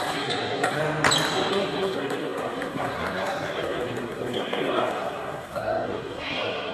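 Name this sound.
table tennis ball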